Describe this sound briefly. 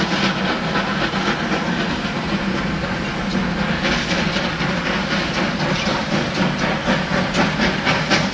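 Class GEA Garratt steam locomotive hauling a goods train upgrade.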